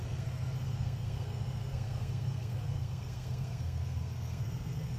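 Motorcycle engine running steadily while riding, a constant low hum with road noise.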